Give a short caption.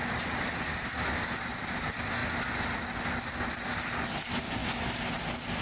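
Chickpea threshing machine running steadily: a loud, continuous mechanical din with a steady low hum under it.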